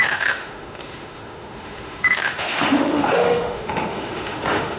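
Two short bursts of sharp clicks about two seconds apart, over faint, quiet background sound.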